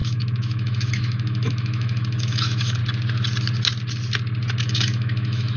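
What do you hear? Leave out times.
C batteries clinking and clicking as they are handled and fitted into the plastic battery base of a jack-o'-lantern lantern. Scattered small taps.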